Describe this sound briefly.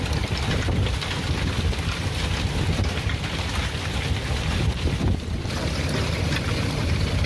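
Hail and heavy rain pelting a porch and its railing, with runoff pouring off the roof edge: a loud, steady, dense patter over a low rumble.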